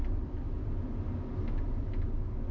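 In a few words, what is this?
excavator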